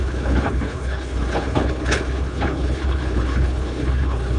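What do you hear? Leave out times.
Diesel engines of hydraulic excavators, a Komatsu among them, running steadily under load while digging, with a few sharp clanks.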